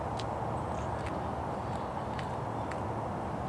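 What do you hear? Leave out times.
Diesel locomotives of an approaching train heard from afar: a steady low rumble under an even hiss, with a few faint clicks.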